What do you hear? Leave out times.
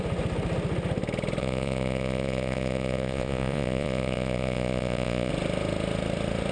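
Go-kart engine heard onboard, running under load around the track, its pitch rising and falling as the kart speeds up on the straights and slows for the corners.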